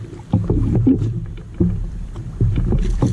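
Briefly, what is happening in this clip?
Small waves slapping irregularly against the hull of a bass boat.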